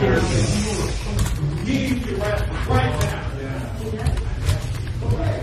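Indistinct, muffled voices of several people talking over a steady hiss of background noise.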